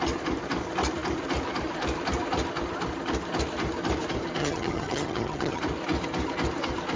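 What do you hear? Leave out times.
Wooden passenger boat's engine idling alongside the jetty, a fast, even chugging, with occasional sharp knocks over it.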